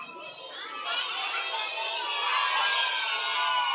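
A crowd of young children shouting and cheering together, the many high voices swelling louder about a second in.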